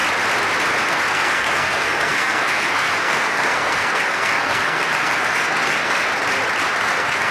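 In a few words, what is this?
audience applause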